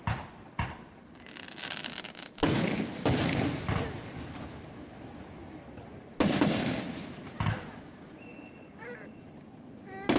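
Aerial fireworks shells bursting overhead: about nine sharp booms at irregular intervals, some in quick pairs, each trailing off in an echoing rumble.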